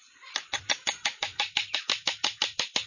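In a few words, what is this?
hammer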